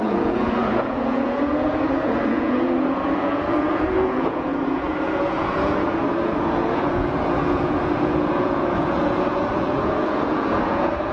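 Race car engines accelerating on track, their engine notes climbing slowly and steadily in pitch.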